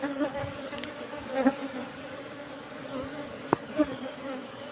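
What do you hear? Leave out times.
A swarm of Asian honey bees (Apis cerana) buzzing as a steady low hum around their broken-open nest.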